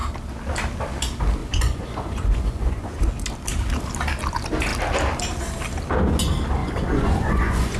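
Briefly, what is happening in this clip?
Close-miked eating: people chewing food, with scattered sharp clicks of metal chopsticks against brass bowls and dishes.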